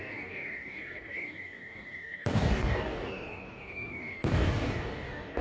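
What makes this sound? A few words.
fireworks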